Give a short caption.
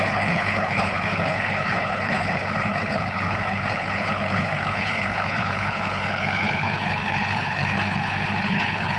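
Swaraj tractor's diesel engine running steadily under load, driving a rotavator that is tilling the soil.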